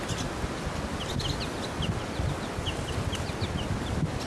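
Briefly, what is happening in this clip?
Pine siskins giving short, high chirping calls, scattered through, over a steady outdoor hiss.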